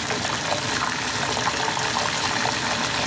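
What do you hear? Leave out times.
Raw potato fries going into hot oil in a small enamel saucepan.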